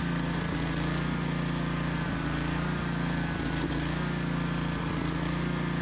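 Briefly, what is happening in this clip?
Commercial walk-behind lawn mower's engine running steadily with an even, constant drone while the mower is pushed along.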